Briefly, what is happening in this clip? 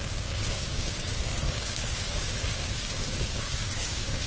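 Chicken pieces frying in hot oil in a wok: a steady sizzle with small crackles, over a low rumble.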